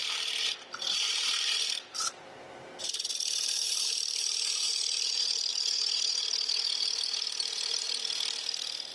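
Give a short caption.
A hand-held turning tool cutting into a spinning wooden lid blank on a small wood lathe.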